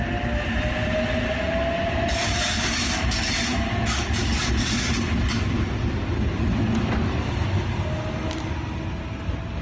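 Sydney Trains OSCAR (H set) electric train pulling out and accelerating past, with a faint motor whine rising slowly in pitch. From about one and a half to five and a half seconds in there is a loud stretch of rushing noise and wheel clatter, and the sound fades near the end as the last car leaves.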